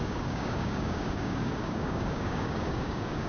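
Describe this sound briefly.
Surf washing onto a sandy beach, a steady rushing noise, with wind buffeting the microphone.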